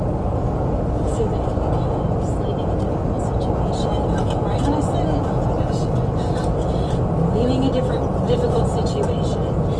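Steady car engine and road noise with a low hum, heard as from a moving vehicle. A faint voice comes in about halfway through.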